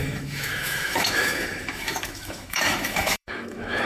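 A rock hammer striking quartz vein rock once, a sharp knock a little under three seconds in, after some faint clicks of rock being handled.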